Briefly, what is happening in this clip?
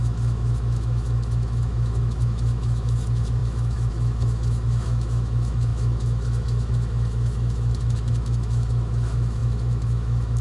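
Gloved hands pressing and patting raw ground-meat meatloaf mixture into a metal loaf pan: many soft, quick, wet patting clicks. A steady low hum runs underneath.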